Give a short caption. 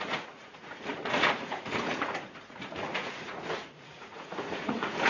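Mylar-lined grow tent fabric rustling and crinkling as it is pulled and worked over the steel frame to get the corners in, in uneven swells with scattered sharp clicks.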